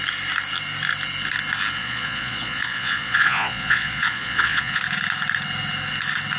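Electric screw oil press running with a steady hum, while hard baobab seeds crack and click irregularly as the screw crushes them.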